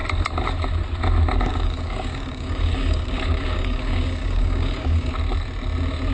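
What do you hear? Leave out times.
Mountain bike ridden over a sandy dirt trail: steady wind rumble on the handlebar microphone with tyre and trail noise, and a few sharp knocks and rattles from the bike over bumps.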